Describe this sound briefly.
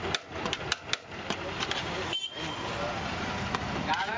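Voices talking over a steady low hum of street traffic.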